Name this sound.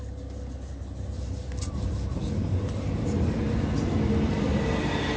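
vehicle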